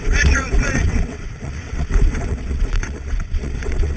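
Skis running over packed snow, heard through a knee-mounted action camera with wind buffeting the microphone: a steady low rumble and scrape. About half a second in, a brief high, voice-like call.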